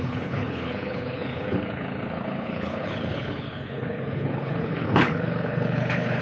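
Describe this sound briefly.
Metal latches and wooden lids of a flight case clacking and knocking as the case is opened and the lids are lifted off, a few sharp knocks.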